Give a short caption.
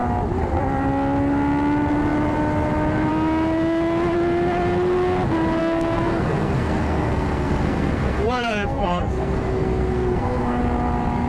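Kawasaki H2R's supercharged inline-four engine pulling hard at highway speed under wind rush. Its note climbs slowly and falls back sharply several times as the rider eases off or changes gear.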